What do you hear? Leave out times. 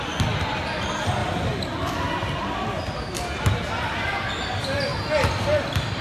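A basketball bouncing on a hardwood gym floor among indistinct voices of players and spectators, echoing in a large hall.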